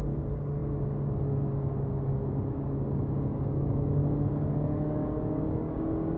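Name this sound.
car engine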